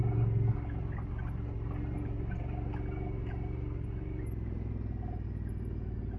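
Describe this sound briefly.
Engine of the off-road vehicle being ridden, running as a steady low drone at slow riding speed.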